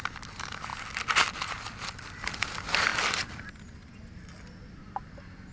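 Crumpled newspaper crinkling and rustling in the hands as a miniature clay pot is unwrapped from it. The rustling stops about three seconds in.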